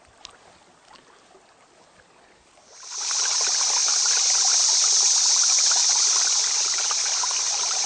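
A few faint clicks, then about three seconds in a loud, steady rush of flowing water sets in and runs on evenly.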